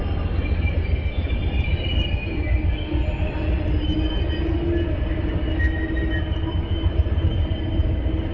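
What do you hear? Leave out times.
Trains standing and creeping at a station: a steady low diesel rumble throughout.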